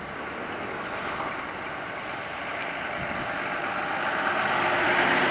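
Semi truck pulling a box trailer driving past close by: engine and tyre noise builds as it approaches and is loudest as the trailer's wheels roll past near the end.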